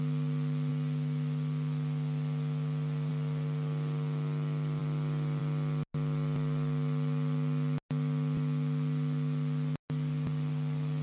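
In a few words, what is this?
electrical hum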